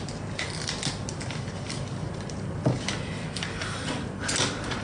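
Scissors snipping paper: a few faint, irregular snips, the clearest cluster about four and a half seconds in.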